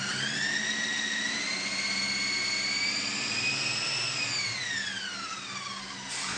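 Shiny fluted (multi-ribbed) Dayco accessory drive belt whining on a running engine: a high whine that rises, holds, then slides down in pitch, cuts off briefly near the end and comes back. The noise is the belt itself, though it sounds like a bad bearing, alternator or power steering pump.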